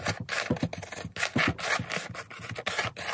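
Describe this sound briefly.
A washcloth rubbing a metal pendant, buffing it dry after a baking-soda scrub. The rubbing strokes are mixed with small clicks and knocks.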